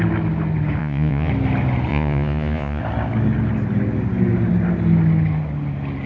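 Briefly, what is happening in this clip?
Racing warbirds with Allison and Merlin V-12 piston engines flying past one after another. A steady low engine drone first.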